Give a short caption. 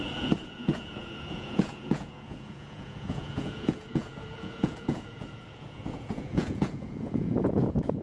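c2c Class 720 Aventra electric multiple unit pulling out and gathering speed past the platform.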